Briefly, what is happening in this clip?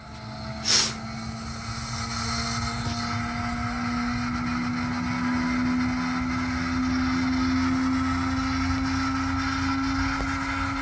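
1940 Stearman biplane's radial engine running at idle on the ground: a steady throb with a tone that creeps slowly upward in pitch.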